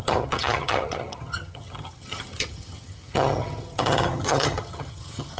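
Dryer's front bulkhead being worked loose from the cabinet frame: a run of knocks, clunks and rattles as its tabs are lifted out, louder a little past halfway.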